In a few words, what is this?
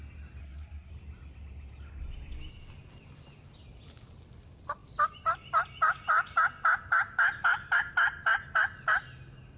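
turkey call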